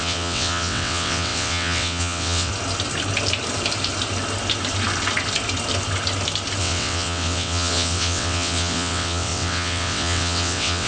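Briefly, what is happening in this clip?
Tap water pouring from a faucet filter's outlet into a stainless steel sink and splashing off a flashlight held in the stream.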